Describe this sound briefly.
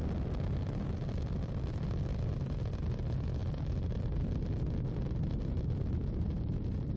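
Space Shuttle launch: the deep, steady rumble of its rocket engines and solid rocket boosters at liftoff and climb-out, loud and unbroken.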